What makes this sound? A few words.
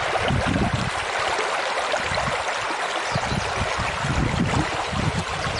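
stream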